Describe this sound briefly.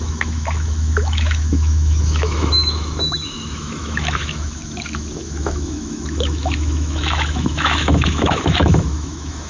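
Paddling and handling sounds from a plastic kayak on the water.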